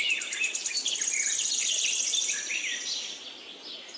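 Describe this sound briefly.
Birds chirping and trilling steadily, with fast high trills and short repeated chirps.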